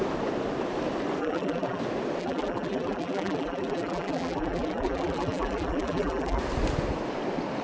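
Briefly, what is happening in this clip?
Fast, shallow river rushing over rocks in riffles: a steady, even rush of water.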